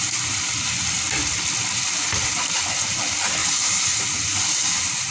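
Tomato purée masala sizzling in an aluminium frying pan while it is stirred with a wooden spoon, with a couple of light clicks of the spoon against the pan.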